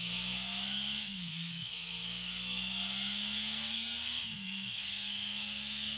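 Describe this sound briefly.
Yamaha MT-10's crossplane inline-four, breathing through a MIVV Suono slip-on exhaust, accelerating through the gears on a dyno. Engine pitch climbs steadily in each gear and drops at four upshifts, each gear lasting longer than the one before, over a steady hiss.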